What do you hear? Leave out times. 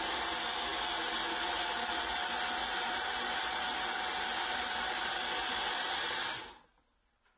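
Magic Bullet personal blender running, blending quick oats and water in its cup.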